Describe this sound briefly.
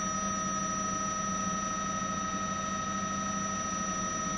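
Steady helicopter cabin noise: an unchanging rush with a low hum and several constant high whining tones, with no change in pitch or level.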